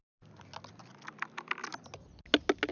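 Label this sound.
screwdriver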